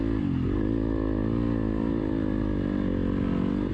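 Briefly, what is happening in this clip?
Motocross bike engine running hard through deep sand, its revs rising and falling continually with the throttle and gear changes, with a few short drops in revs.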